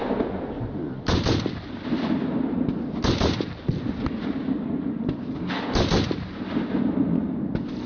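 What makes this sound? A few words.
assault rifle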